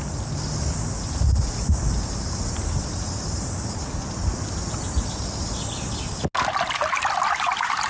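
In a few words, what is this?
stream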